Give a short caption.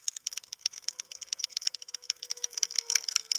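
Air bubbles crackling and fizzing out of the bench-bleed tubes into the brake fluid in the master cylinder's reservoir as the piston is pushed in: a dense run of tiny rapid clicks.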